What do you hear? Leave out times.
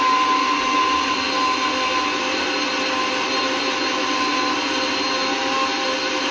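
Water poured into a blender jar of chopped carrots, with a few light clicks.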